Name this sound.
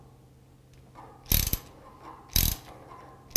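ratchet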